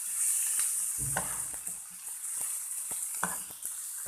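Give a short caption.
Chicken pieces sizzling in hot oil in a frying pan while a slotted spatula stirs them; the sizzle swells and eases, and the spatula knocks and scrapes against the pan now and then.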